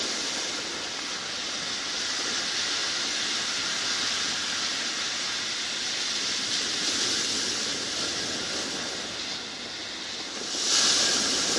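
Ocean surf breaking and washing up a pebble shore, a steady hiss that swells louder about ten and a half seconds in as a wave comes in.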